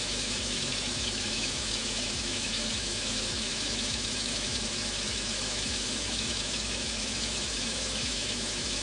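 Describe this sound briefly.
Pork chops sizzling steadily in hot oil in a frying pan.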